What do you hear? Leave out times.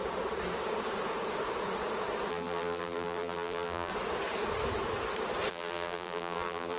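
Honeybees buzzing around an opened hive, a dense steady hum.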